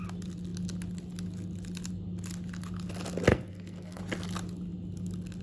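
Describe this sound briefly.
Plastic-wrapped rolls of washi tape crinkling and rustling as they are handled and turned over, with a few sharp clicks of rolls and fingernails knocking together. A steady low hum runs underneath.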